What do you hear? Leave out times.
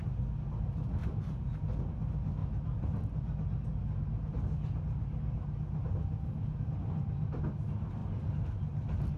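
Fukui Railway F1000 low-floor tram running at speed, heard from inside the car: a steady low rumble with irregular clacks from the wheels on the track.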